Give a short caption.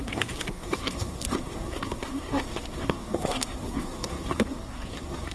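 A raw oyster sucked from its shell in a short slurp.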